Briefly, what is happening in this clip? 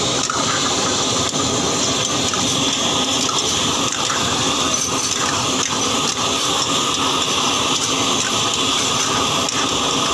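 Prawn karahi sizzling and bubbling hard in woks over gas burners, a loud, steady hiss, with a ladle stirring through it.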